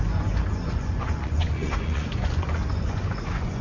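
Footsteps of someone walking with the camera, heard as faint, irregular knocks over a steady low rumble on the microphone. A short burst of voice comes right at the end.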